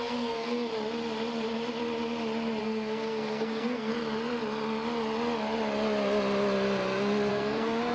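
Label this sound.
diesel truck engine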